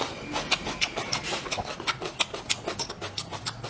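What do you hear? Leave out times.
Close-up mouth sounds of eating: frequent wet smacking and chewing clicks.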